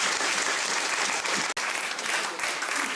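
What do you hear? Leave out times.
A crowd applauding: dense, steady hand-clapping.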